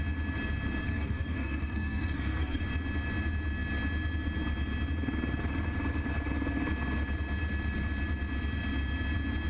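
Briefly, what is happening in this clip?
Cabin noise of an AS350 B3 single-engine turboshaft helicopter in flight, heard from inside the cockpit. A steady low drone from the rotor and engine runs with a constant high whine over it.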